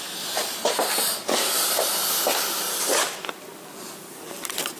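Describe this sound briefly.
Handling noise: rustling, scattered clicks and a few bursts of hiss.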